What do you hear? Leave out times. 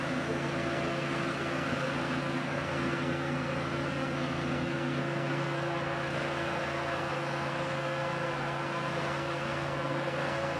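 An engine running steadily at a constant speed: a continuous hum with several fixed pitches.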